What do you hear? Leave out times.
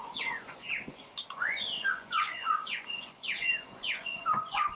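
Birds chirping and calling in many quick, short chirps over a faint steady high tone.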